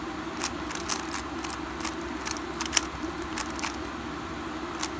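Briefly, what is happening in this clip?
Metallized 3x3 Rubik's cube being turned by hand: irregular clicking and clacking of its layers as sequences of moves run one after another, over a steady low background hum.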